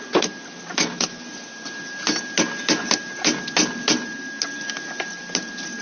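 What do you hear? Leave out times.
Hand hammer striking a steel blade piece held in tongs on an anvil, each blow ringing.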